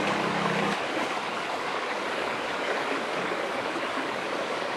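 Shallow, fast-flowing stream rushing and splashing over rocks, a steady even rush of water. A low steady hum underlies it for the first second and then cuts off.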